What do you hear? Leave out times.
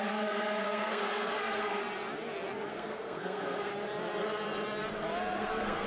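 Several motocross bikes racing, their engines revving up and down over one another.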